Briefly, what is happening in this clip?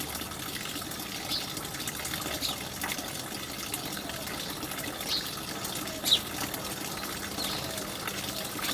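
House sparrows chirping in short high notes.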